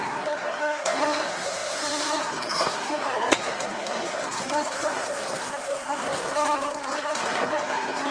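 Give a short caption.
A 1600-ton hot forging hydraulic press running: a steady machine hum with several held tones over a noisy rush.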